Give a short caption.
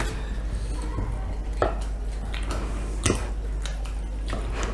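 Scattered light clinks and taps of a spoon against serving bowls and plates during a meal.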